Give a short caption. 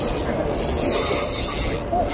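Spinning reel being cranked on a lure retrieve.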